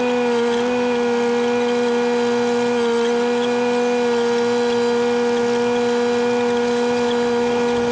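Takeuchi TB016 mini excavator tracking along at steady revs: its engine and hydraulics run with an even, steady whine.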